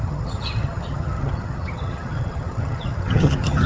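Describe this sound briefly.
Outdoor ambience.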